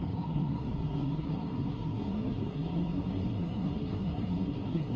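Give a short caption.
Steady airliner cabin noise.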